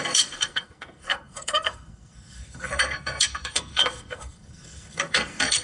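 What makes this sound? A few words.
ratchet wrench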